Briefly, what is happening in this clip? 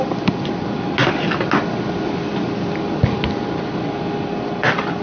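Tableware being handled on a table: a few sharp clicks and light knocks of dishes and chopsticks.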